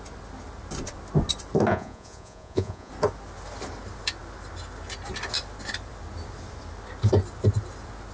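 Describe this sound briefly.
Scattered light clicks and knocks of old oil-lamp parts, a metal chimney holder and a glass chimney, being handled on a workbench.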